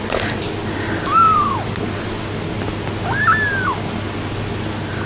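Bengal kittens about 24 days old mewing: two thin, high cries that rise and then fall in pitch, about a second in and again past the middle, with another beginning at the very end. A few sharp clicks come near the start and once around one and a half seconds in.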